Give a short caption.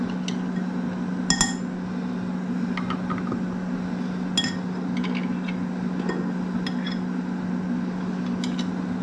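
Occasional sharp clinks of metal and plastic against glass, about five in all, as reusable canning lids and metal screw bands go onto glass jars of potatoes. A steady low hum sits underneath.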